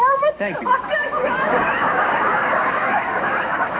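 Studio audience laughing and chattering, many voices overlapping, swelling into a dense crowd laugh after about a second.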